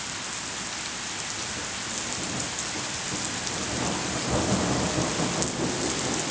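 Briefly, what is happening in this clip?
Steady rain falling during a thunderstorm, with thunder rumbling in several rolls.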